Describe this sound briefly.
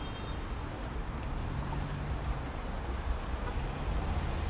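Street ambience of steady road traffic, a low rumble of passing vehicles.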